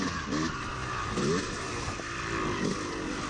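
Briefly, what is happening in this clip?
Two-stroke dirt bike engine revving up and down repeatedly as the bike accelerates and shifts along a trail, heard close up from the rider's own machine.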